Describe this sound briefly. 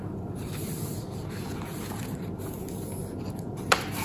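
Paper pages of a hardcover school diary turned and flipped by hand: short, scattered rustles and soft slaps of pages, over a steady low room hum.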